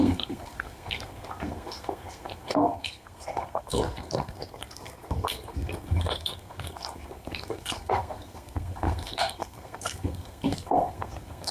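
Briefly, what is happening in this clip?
Two people eating rice and mutton curry with their hands: chewing and mouth noises, with the soft squelch of fingers mixing rice and curry on paper plates. The sounds come as short, irregular clicks.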